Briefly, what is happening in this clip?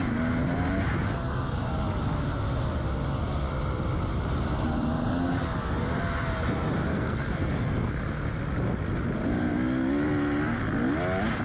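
Husqvarna TE300 two-stroke enduro motorcycle engine running under load, its revs rising and falling over and over with the throttle, over a steady rumble of wind and riding noise.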